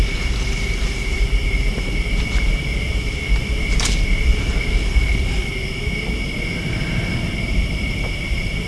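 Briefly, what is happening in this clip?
Steady trilling of crickets, a night-time insect chorus, over a low rumble.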